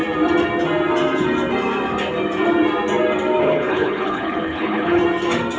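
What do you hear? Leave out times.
Bristol Cathedral's ring of eight church bells, a 21 cwt ring tuned to E flat, being change rung: an unbroken stream of bell strikes heard from the ringing chamber beneath the bells.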